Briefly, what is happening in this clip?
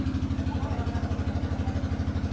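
An engine idling steadily.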